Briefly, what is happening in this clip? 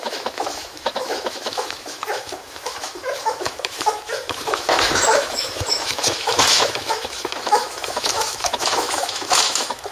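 Standard poodle puppies nursing from their mother: a dense, uneven run of small wet suckling clicks and smacks, with occasional high squeaks.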